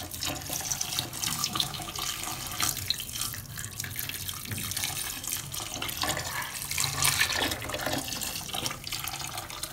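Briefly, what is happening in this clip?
Hot water poured from above into a metal pot over pieces of catfish: a faint, steady trickling and splashing.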